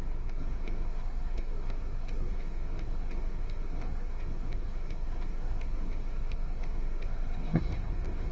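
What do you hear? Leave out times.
Car engine and road noise heard from inside the cabin, a steady low hum.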